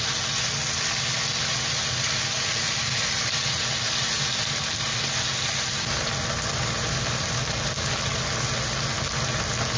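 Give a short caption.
Bite-sized chicken thigh pieces sizzling steadily in hot oil in a frying pan.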